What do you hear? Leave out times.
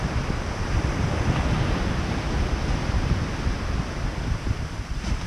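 Ocean surf washing onto a sandy beach.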